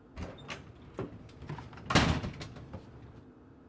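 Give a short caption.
Quick footsteps.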